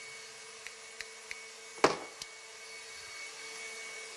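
Stand mixer running steadily with a constant motor whine as it whips heavy cream. A few light clicks, and one sharp knock about two seconds in that is the loudest sound.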